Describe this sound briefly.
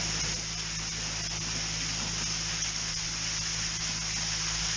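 High-pressure drain jetter working a blocked drain.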